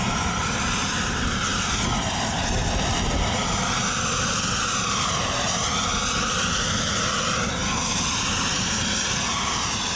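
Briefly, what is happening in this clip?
A steady, loud rushing hiss of air being forced out through cracks in a storm-damaged breakwater's stone wall as sea water surges into the hollowed pier beneath.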